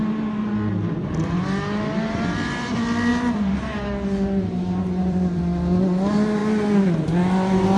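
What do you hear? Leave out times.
Rally car engine revving hard, its pitch repeatedly rising and falling as the driver accelerates, shifts and lifts through the corners.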